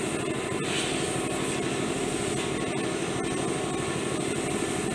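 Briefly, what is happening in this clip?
A steady machine drone with a constant hiss over it, unchanging throughout.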